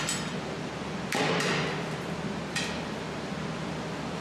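Several sharp metallic knocks at irregular intervals as the drive shaft and its center support bearing are worked loose from the bearing's support bracket, metal striking metal with a brief ring.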